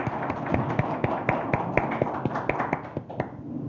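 Scattered applause from a small audience, with individual claps distinct, dying away about three seconds in.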